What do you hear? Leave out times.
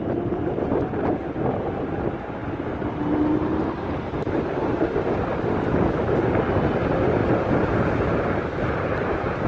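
Steady heavy wind noise buffeting the microphone of a moving electric scooter.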